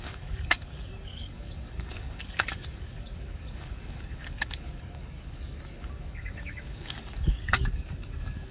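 Bamboo tube frog traps and a mesh net bag being handled in grass: scattered light clicks and knocks with rustling, the loudest knock about seven and a half seconds in, over a steady low rumble.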